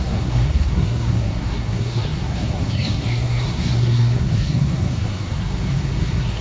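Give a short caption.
Outdoor ambience: a steady low hum underneath.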